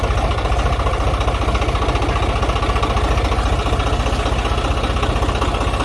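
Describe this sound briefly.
Swaraj tractor diesel engine running close by with a steady, fast firing beat.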